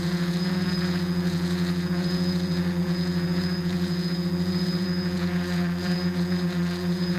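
Quadcopter's electric motors and propellers humming steadily, heard from the camera on the airframe: a loud buzz with several pitches at once that wavers in a fast beat.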